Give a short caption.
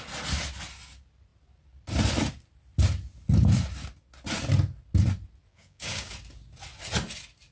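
Hands handling clay toy figures and setting them down on a tabletop: about nine short rubbing and brushing sounds, several starting with a soft thump, with brief pauses between.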